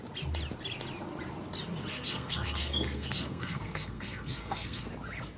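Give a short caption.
Dachshund wriggling and rolling on a cotton quilt against a baby: a quick, irregular run of rustles and scuffs.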